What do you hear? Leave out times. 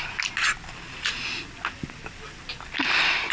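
Close-miked eating: chewing and crunching mouth sounds, with small clicks and scrapes of a spoon and fork picking food from cardboard boxes.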